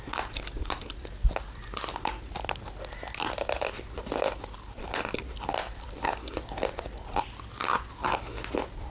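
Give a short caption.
Close-miked eating of papdi chaat: irregular crunching, biting and wet chewing of crisp fried papdi wafers with yogurt.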